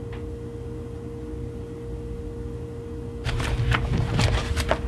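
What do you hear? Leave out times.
A steady low hum underneath, with a few light clicks and scratches at a desk.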